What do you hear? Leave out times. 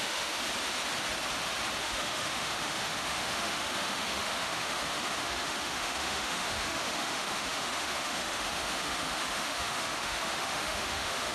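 Small sea waves breaking and washing up a flat sandy shore: a steady rush of surf.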